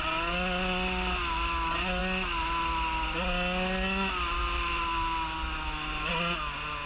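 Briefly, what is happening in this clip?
Dirt bike engine revving up and dropping back again and again as the rider accelerates and shifts through the gears, with wind rumbling on the microphone.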